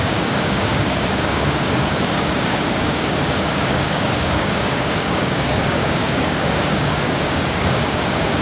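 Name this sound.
stream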